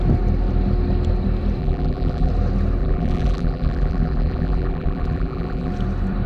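Steady low drone of marine diesel engines from the container ship and the harbor tugboats at its stern, with a steady pitched hum over the rumble.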